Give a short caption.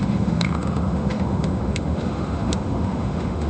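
Cats eating wet food from plastic trays: scattered small clicks and smacks of chewing and licking, over a steady low rumble.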